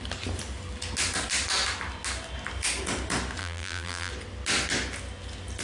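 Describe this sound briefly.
Crinkling and crackling of a Kinder Joy egg's wrapper as fingers handle and peel it, in short irregular crackles.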